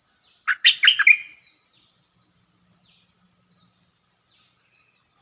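Stripe-throated bulbul singing one short phrase of about four quick notes, about half a second in, then faint high chirps near the end.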